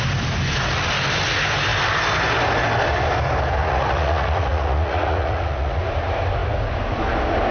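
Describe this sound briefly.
Boeing 737-800's CFM56-7B turbofans at take-off power. A faint steady whine is heard first.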